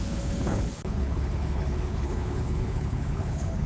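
After about a second of outdoor noise, a semi-truck's diesel engine and road noise drone steadily as the truck drives down a highway.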